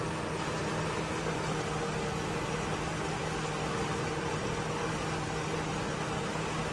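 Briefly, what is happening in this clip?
Rice combine harvester's engine running steadily at a constant speed, with no revving.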